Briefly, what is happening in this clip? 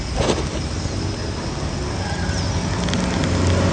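A motor vehicle passing.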